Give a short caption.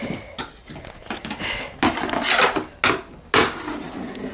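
Knee hockey play on a hard floor: mini hockey sticks clacking and knocking against the floor and each other in a run of irregular sharp clicks.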